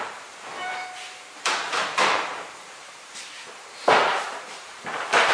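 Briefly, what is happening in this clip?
Hollow bangs and knocks of a large moulded plastic portable-toilet wall panel being handled and bumped against the base and door.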